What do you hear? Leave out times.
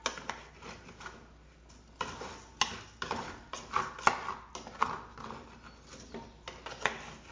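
Metal spoon stirring raw rice and pequi in hot oil in a saucepan, with irregular scrapes and clinks against the pan. The rice sizzles faintly as it fries before the water goes in.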